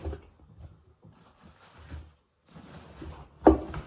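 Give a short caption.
Clothes being loaded by hand into a front-loading washing machine's drum: fabric rustling and thudding into the drum.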